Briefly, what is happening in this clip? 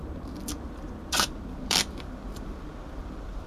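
Duct tape being pulled off its roll and handled: about five short rips and clicks.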